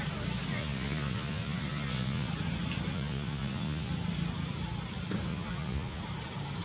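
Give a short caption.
Steady outdoor background noise: a low, even rumble like distant road traffic, with faint voices mixed in.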